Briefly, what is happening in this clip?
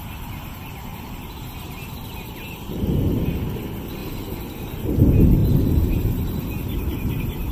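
Thunder from a severe thunderstorm.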